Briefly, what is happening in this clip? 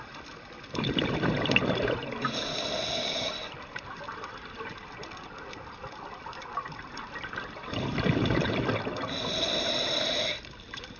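Scuba diver breathing through a regulator underwater, heard through the camera's waterproof housing.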